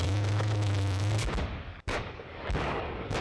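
A crowd of soldiers chanting over a loud low hum, then after about a second and a half a sudden switch to a military live-fire exercise: four heavy shots or blasts about half a second apart.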